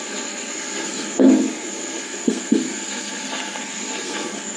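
Whiteboard marker writing on a whiteboard, with a few sharp knocks as the marker strikes the board: a loud one about one and a half seconds in, then two quick ones about a second later.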